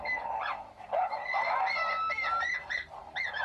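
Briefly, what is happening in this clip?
Coyotes yipping and howling: several high, wavering calls overlap and glide up and down, with short yips among them.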